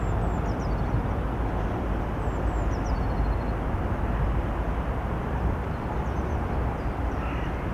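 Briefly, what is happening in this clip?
Outdoor ambience: a steady low rumble.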